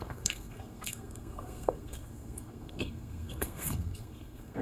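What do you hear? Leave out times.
Close-miked chewing, lip smacking and wet mouth clicks of a man eating butter chicken, rice and garlic naan with his hands. There are frequent short sharp clicks and smacks throughout.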